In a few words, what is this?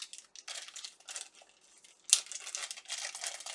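board holder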